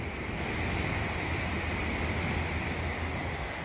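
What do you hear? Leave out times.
E7 series Shinkansen passing through a station at speed without stopping.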